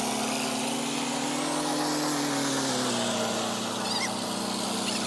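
Tractor engine running steadily. Its pitch rises slightly, then eases back about halfway through.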